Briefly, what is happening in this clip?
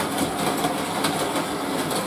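Hornby Dublo three-rail tinplate model trains running: a steady whirr of the locomotive motors with a dense rattle and clatter of wheels over the loose-laid track.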